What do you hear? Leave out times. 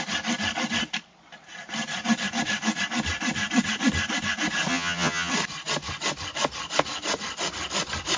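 Hand saw cutting through a wooden pole in fast, even back-and-forth strokes.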